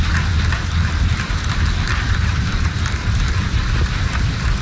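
Daiwa Tatula TW100 baitcasting reel being wound steadily as a vibration lure is retrieved, a soft even whirr over a steady low rumble.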